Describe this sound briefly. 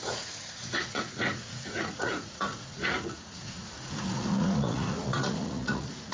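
Metal spatula scraping and clacking against a steel wok over a steady sizzle, as pounded galangal, lemongrass and garlic fry in hot pork lard until fragrant.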